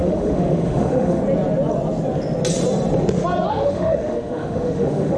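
Steel training swords clashing once, sharply, about two and a half seconds in, with a short metallic ring and a second lighter clash just after, over steady murmur of voices in a large hall.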